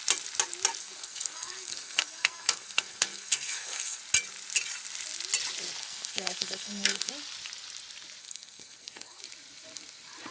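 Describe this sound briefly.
Sliced onions sizzling as they fry in oil in a steel kadai, with the spatula scraping and clicking against the pan as they are stirred.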